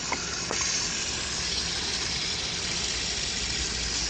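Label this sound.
fidget spinner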